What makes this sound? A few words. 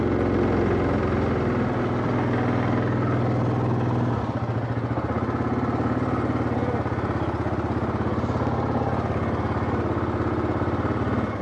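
ATV engine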